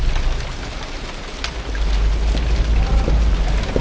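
A steady rain-like hiss with scattered small crackles and clicks over a low rumble, as the tail of a deep boom fades out at the start.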